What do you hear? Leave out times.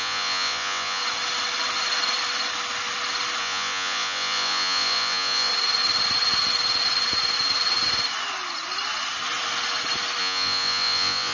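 Electric drill running steadily with a masonry bit grinding through the base of a thick ceramic pot, widening and smoothing a drainage hole.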